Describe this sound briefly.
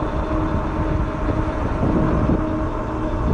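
Riding noise on a Rad Power Bikes RadRunner electric bike.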